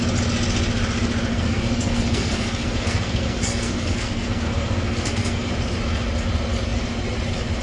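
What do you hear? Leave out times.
EMD-powered diesel-electric locomotives of a heavy freight train passing close by as they work up a grade.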